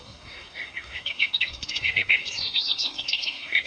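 Small birds chirping and singing in a quick run of short, sweeping high notes that starts about a second in, over faint outdoor background noise.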